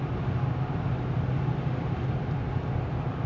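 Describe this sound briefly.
Inside a car cruising on a highway: a steady road and engine drone with a low hum.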